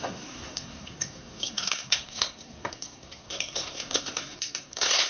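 Crinkling of a small candy wrapper being picked open by hand: a scattered run of short crackles and rustles, thickening into a longer crackle about four and a half seconds in.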